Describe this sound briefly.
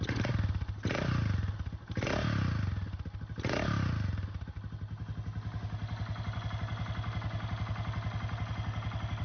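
Yamaha SRX600's air-cooled single-cylinder engine running through an aftermarket Yoshimura exhaust, given sharp throttle blips that each rev up and fall straight back to idle.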